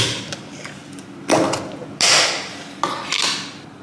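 Crinkling and rustling of a yogurt pack's plastic wrapping as it is handled and opened: four sharp crackling bursts, each dying away quickly.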